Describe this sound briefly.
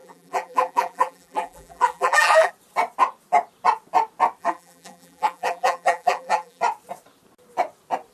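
Chicken clucking.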